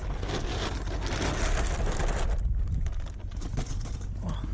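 Wind buffeting the microphone as a low rumble, with a thin plastic weigh-in bag crackling and rustling as it is handled and opened.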